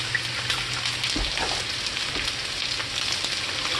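Steak, chorizo and rice sizzling in a hot cast iron skillet: a steady, fairly faint sizzle with scattered small pops and crackles. Right at the end it swells as beef broth starts pouring into the hot pan.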